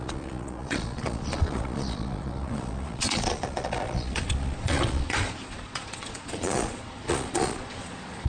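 Door and handling noise: a string of sharp clicks and clacks at uneven spacing, the loudest about three, five and nearly seven seconds in.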